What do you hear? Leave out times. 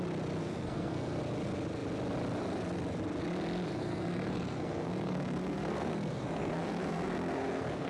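Off-road vehicle engine running loud and close, its pitch rising and falling as it speeds up and eases off along a rough dirt trail.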